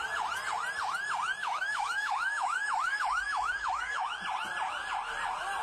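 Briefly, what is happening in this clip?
Fire engine siren in a fast yelp.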